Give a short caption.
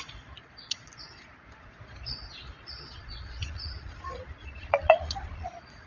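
Birds chirping, with short high chirps scattered throughout.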